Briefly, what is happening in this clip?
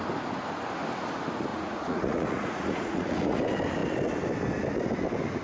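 Wind buffeting the microphone in uneven gusts over the steady noise of road traffic.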